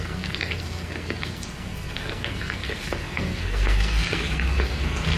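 Close-miked eating sounds of black bean sauce noodles: small wet clicks and smacks of chewing, scattered irregularly over a low steady hum that grows louder about three and a half seconds in.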